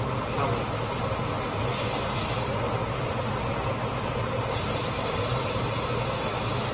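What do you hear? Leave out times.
Steady hum of a kitchen range hood exhaust fan running over the stove while food cooks in a pan and a pot below.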